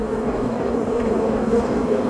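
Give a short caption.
Honeybees buzzing steadily in a hum from an opened hive during a frame inspection, swelling slightly louder as it goes.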